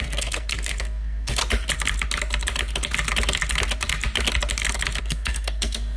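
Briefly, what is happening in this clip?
Typing on a computer keyboard.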